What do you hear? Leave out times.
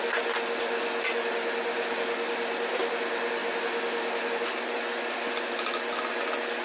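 Metal puller parts and tools clinking and scraping as they are handled and set down on a steel bench, with a rag rubbing inside the bore, over a steady shop hum.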